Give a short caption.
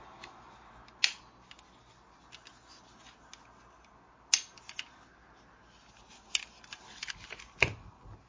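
Sharp clicks and light taps of a small diecast metal model car being handled, its opening doors clicked shut.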